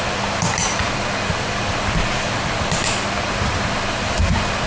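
Computer mouse and keyboard clicking, a few sharp clicks in close pairs, three times, over a faint steady background hiss, with a soft low bump near the end.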